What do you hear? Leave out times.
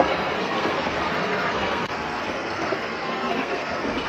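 Mountain stream rushing over rocks in a steady, even roar, running high with water after rain.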